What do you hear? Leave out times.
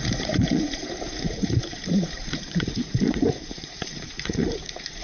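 Water sloshing and gurgling around a camera held in the sea while a spearfisher swims.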